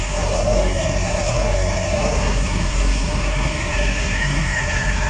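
Mobile crane's diesel engine running steadily while it holds a precast concrete bridge girder on its hook, with a faint high tone for about two seconds from about three and a half seconds in.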